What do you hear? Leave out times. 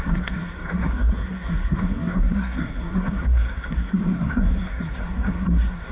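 Water sloshing and clothes tumbling in a running LG washing machine drum, heard from inside the drum: an uneven, surging low rumble that swells and falls with each turn.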